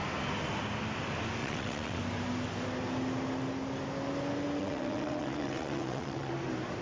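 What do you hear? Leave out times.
Heavy city road traffic: a steady wash of bus and car engines and tyres.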